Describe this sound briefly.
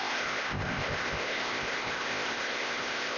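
Heavy rain falling steadily on tarpaulin stall awnings and a flooded paved street, with a few dull low thumps.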